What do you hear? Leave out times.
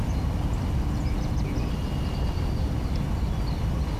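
Songbirds calling in several short runs of quick, high notes, over a steady low rumble.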